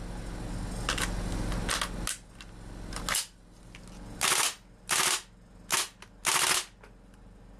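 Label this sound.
airsoft gun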